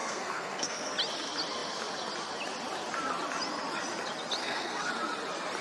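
Birds calling faintly over a steady hiss: thin, high held whistles and a few short, down-slurred chirps.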